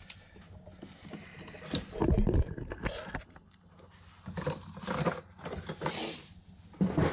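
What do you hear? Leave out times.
Handling noises of a cardboard propeller box and plastic drone propeller blades being picked up and moved about, a few scattered knocks and rustles.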